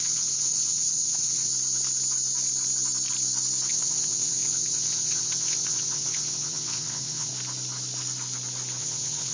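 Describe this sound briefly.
Dogs panting steadily as they pull along on their leashes, with scattered light ticks, over a steady low hum.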